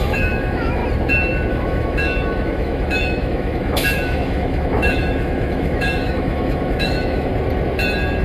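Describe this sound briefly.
Steady rumble of an E329 electric locomotive moving on a roundhouse turntable.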